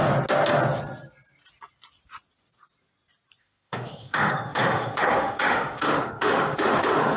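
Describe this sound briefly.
Hammering on split bamboo slats laid over wooden joists.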